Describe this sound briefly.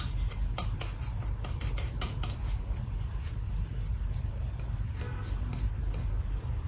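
Metal palette knife scraping and spreading thick paint across a smooth surface.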